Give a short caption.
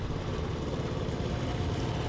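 Small boat engine running steadily, growing louder as it draws nearer, with wind rushing over the microphone.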